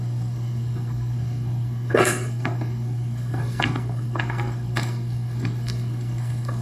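Tools being handled on a workbench while setting up to solder. There is one sharp knock about two seconds in, then a few lighter clicks and taps, over a steady low hum.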